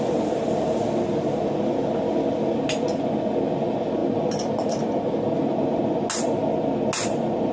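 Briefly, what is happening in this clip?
Hammer blows on a handled hole punch driven into a red-hot steel bar on a swage block: sharp metallic hits at irregular intervals.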